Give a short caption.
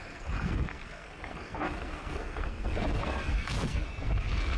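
Mountain bike rolling along a dirt singletrack.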